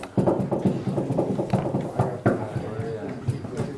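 Indistinct talk among several people in a room, with a few short knocks.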